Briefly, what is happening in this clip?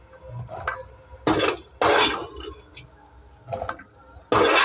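Metal spoon scraping and clinking against a pan and a stainless steel bowl in irregular strokes with short pauses, as freshly fried peanuts are scooped into the bowl.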